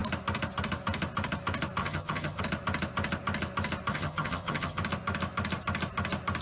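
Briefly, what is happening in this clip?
Stitching machine running in fast, even strokes.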